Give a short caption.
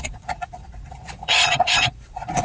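Light, irregular metallic clicks and scrapes as 13 mm brake caliper bolts are handled and fitted into the caliper by hand.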